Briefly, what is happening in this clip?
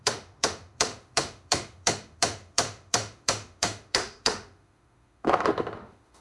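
Small hammer tapping a steel chisel against the shift-linkage coupling on a Corvair shift tube to work it loose: two blows, a short pause.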